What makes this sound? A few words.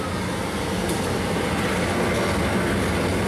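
tram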